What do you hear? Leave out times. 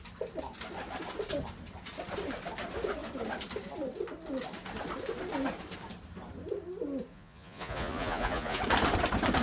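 Several domestic pigeons cooing, with short low rolling calls repeating over and over. Stretches of rushing noise come and go.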